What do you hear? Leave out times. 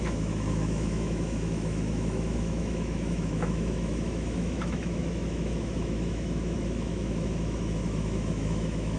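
JCB 3DX backhoe loader's diesel engine running steadily under load while the backhoe arm digs, with a few short clicks and cracks as the bucket works through soil and roots.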